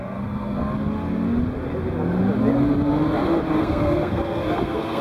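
BMW E36 325i's straight-six engine revving hard as the car drifts on a wet track. The engine pitch dips about two seconds in, then climbs and holds high.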